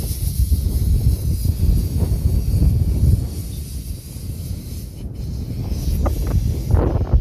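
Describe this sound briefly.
1925 Vulcan narrow-gauge steam locomotive moving slowly past at close range, with a steady hiss of escaping steam over a low rumble.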